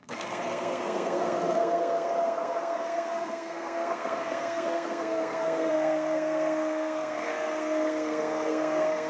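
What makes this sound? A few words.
immersion blender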